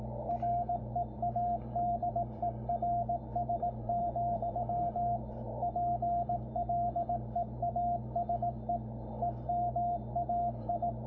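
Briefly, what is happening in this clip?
W1AW's computer-sent Morse code bulletin coming through a Yaesu FTdx10 transceiver in CW mode: a single steady beep keyed on and off in clean, regular dots and dashes. It sits over band hiss narrowed by the radio's 500 Hz filter, with a faint low hum under it. The signal is strong and well centred.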